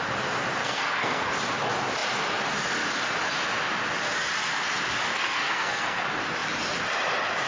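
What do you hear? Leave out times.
Ice hockey game in play in a rink: a steady wash of noise with faint scattered knocks.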